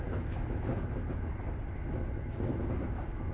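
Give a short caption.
JR Joban Line electric commuter train running at speed, heard from just behind the driver's cab: a steady low rumble of wheels on rail with a few faint clicks.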